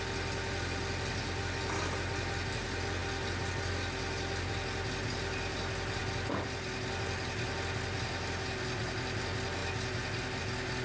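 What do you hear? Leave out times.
A 1987 Mazda 323's petrol engine catches on a cold start at −10 °C after barely any cranking.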